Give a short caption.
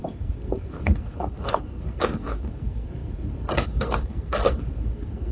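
A speedcube-style twisty puzzle being turned by hand: faint, irregular plastic clicks and clacks, coming in quick clusters with short pauses between them.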